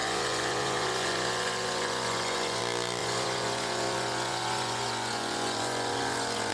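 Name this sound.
tractor engine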